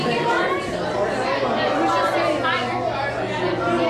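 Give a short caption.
Crowd chatter: many adults and children talking at once, overlapping throughout, over a steady low hum.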